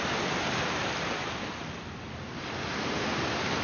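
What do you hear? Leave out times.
Ocean surf breaking and washing around rocks.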